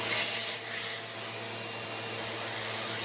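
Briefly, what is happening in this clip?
Vacuum cleaner running with a steady motor hum and rushing suction noise, with brief louder rushes as it draws in debris.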